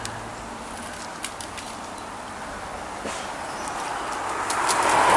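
A car passing on the street, its tyre noise swelling gradually over the last second or two, with scattered light clicks and taps.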